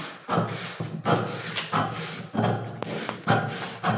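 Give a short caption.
Scissors cutting through drafting paper along a straight pattern line: a quick run of snips, a stretch of scattered snips with a brief paper rustle.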